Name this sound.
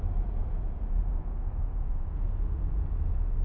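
rumble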